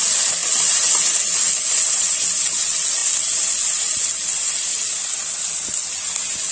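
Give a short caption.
Drumstick (moringa pod) pieces frying in hot oil in a pan, a steady sizzle.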